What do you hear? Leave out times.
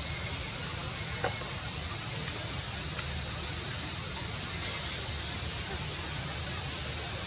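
Steady insect chorus: one continuous high, shrill drone that does not change, over a low steady rumble.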